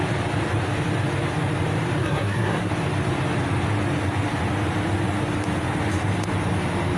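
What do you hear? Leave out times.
Spray booth ventilation fans running: a steady, loud air-handling hum with a low drone and no changes.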